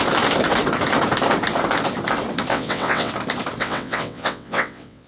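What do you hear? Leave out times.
A small group of people applauding.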